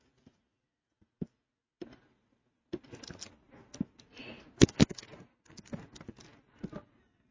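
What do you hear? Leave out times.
Keystrokes on a computer keyboard.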